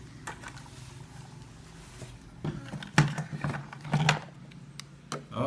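A plastic toy fire truck being handled: a few scattered knocks and clicks, two louder ones in the middle and a quick cluster near the end, over a steady low hum.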